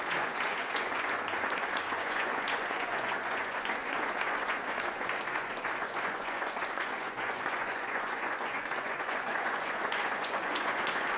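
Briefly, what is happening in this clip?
Audience applause, a steady dense clapping from a large crowd.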